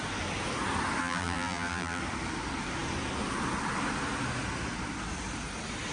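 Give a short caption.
Road traffic.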